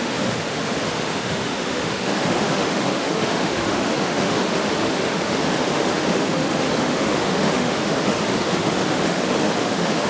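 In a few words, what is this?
waterfall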